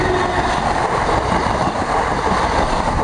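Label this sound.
train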